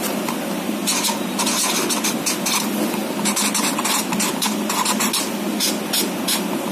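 Felt-tip marker writing on paper: a run of short, quick scratching strokes as letters are drawn, ending with underlining strokes.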